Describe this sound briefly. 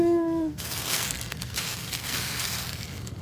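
Rustling and crinkling of fabric and packaging as baby clothes and a blanket are handled and unpacked.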